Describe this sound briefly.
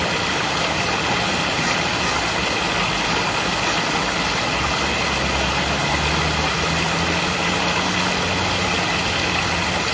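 Small rocky creek running, a steady rush of water.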